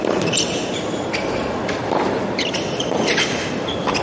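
Tennis rally on a hard court: three sharp pops of racket strings hitting the ball, spaced about one to two seconds apart, with short high squeaks of tennis shoes on the court between the shots.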